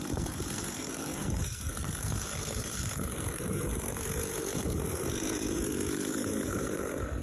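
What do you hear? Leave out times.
Gas chainsaw running.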